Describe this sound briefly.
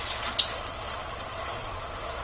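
Plantain chunks deep-frying in hot oil in a stainless steel pot: a crackling sizzle that grows louder and fuller as more pieces go in.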